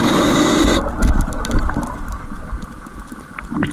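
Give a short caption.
Scuba diver's breathing underwater.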